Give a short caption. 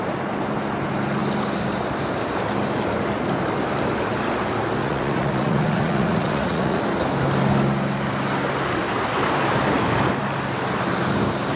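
Steady wash of water and wind as a laden Great Lakes bulk freighter passes.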